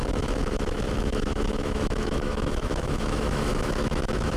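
Honda Click 150i scooter's single-cylinder engine running steadily at highway speed, about 100 km/h, under heavy wind and road rumble.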